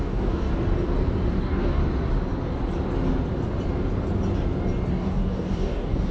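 Wind buffeting the microphone on an open ship's deck: a steady, uneven low rumble with no distinct events.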